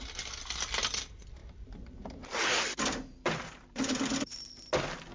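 Coins dropping and clinking in several separate bursts, with a ringing metallic tone after some of them.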